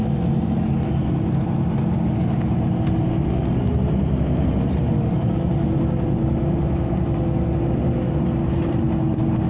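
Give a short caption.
Bus engine and road noise heard from inside the passenger cabin.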